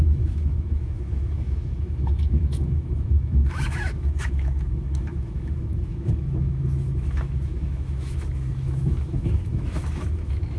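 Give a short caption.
Class 390 Pendolino electric train running, heard from inside the carriage: a steady low rumble with scattered clicks and knocks from the running gear and the car body.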